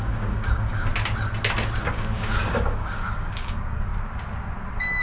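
Scattered light clicks of alligator-clip test leads being handled over a low steady hum; about five seconds in, a multimeter's continuity beep starts abruptly as a steady high tone, signalling a closed circuit through the wire under test.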